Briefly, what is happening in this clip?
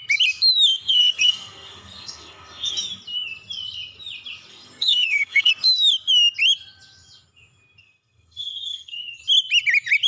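Oriental magpie-robin singing.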